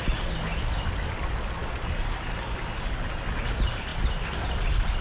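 Creek-side outdoor ambience: a steady hiss of running water with a low rumble, and a faint, rapid, evenly spaced high ticking through most of it.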